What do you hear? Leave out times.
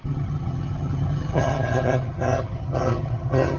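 CSX freight diesel locomotive passing close by, its engine rumbling loud and low.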